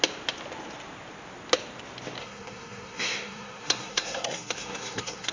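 Scattered light clicks and knocks from hands handling things around the engine, with one short spray from a spray bottle of soapy water about three seconds in.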